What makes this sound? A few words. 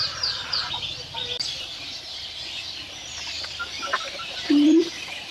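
bird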